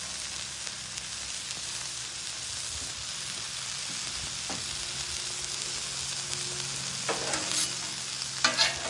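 Crawfish tails in melting butter and beef burger patties sizzling on a hot steel flat-top griddle, a steady frying hiss. Near the end, a metal spatula scrapes and stirs across the griddle a few times.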